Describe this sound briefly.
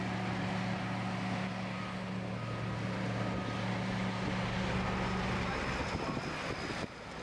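Heavy diesel engines of tandem-axle dump trucks driving past, a steady low drone over road noise.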